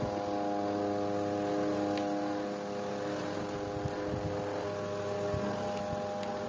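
A steady machine hum made of several even tones, with a few faint clicks.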